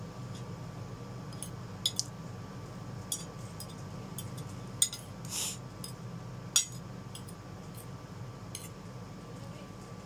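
A metal spoon and fork clinking and scraping against a ceramic plate of instant noodles, a dozen or so scattered sharp clinks over a steady low hum.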